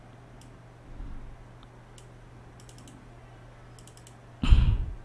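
Scattered clicks of a computer mouse and keyboard, some single and some in quick little runs, over a faint steady electrical hum. A louder low thump comes near the end.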